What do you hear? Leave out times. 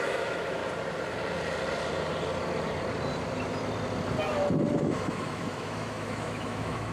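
1978 Versatile 875 articulated four-wheel-drive tractor's Cummins six-cylinder diesel working under load as it pushes silage rye with its front blade.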